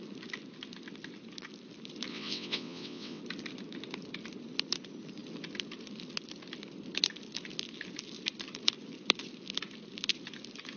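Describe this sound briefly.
Paper being handled under the hands.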